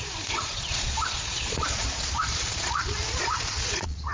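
Onions frying in oil in a small iron kadai over a wood fire, a steady sizzle that cuts off about four seconds in, with one sharp knock of the metal spatula on the pan about two seconds in. A bird chirps over it about every half second.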